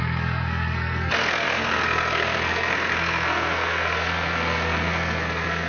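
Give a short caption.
Farmtrac 45 tractor's diesel engine running steadily under load while pulling a plough, with a few abrupt jumps in level and tone.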